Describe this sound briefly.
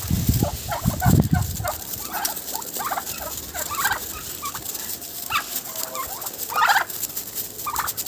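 A flock of domestic turkeys calling as they walk, many short calls overlapping one after another. A few low thumps.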